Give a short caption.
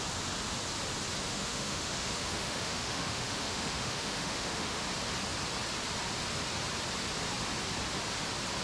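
Waterfall pouring, a steady, even rush of falling water.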